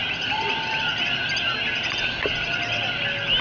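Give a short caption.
Dense night chorus of coquí frogs: many overlapping short chirps calling continuously, with a few short lower notes among them and a few sharp clicks.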